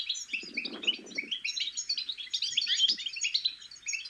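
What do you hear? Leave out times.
European goldfinch twittering: a dense, unbroken stream of rapid high chirps and trills.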